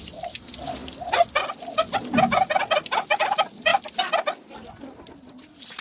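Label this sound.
chicken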